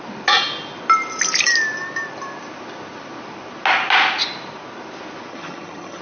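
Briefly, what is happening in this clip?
Small cups clinking against a stainless steel mixing bowl as water and an egg are tipped in, in four brief clusters of knocks, the bowl ringing briefly after each.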